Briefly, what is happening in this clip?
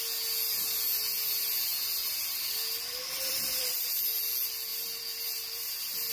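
Angle grinder running without a break, its abrasive disc grinding down a cattle hoof. The motor's whine sags in pitch while the disc bears on the hoof and picks back up each time the load comes off, over a steady hiss of grinding.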